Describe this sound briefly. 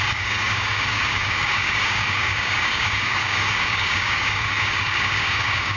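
Car travelling at a steady highway speed: a constant road noise that holds level throughout, with no change in engine pitch.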